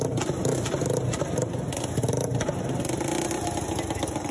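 Motorcycle engine revving hard through a loud exhaust pipe, holding a steady, loud note.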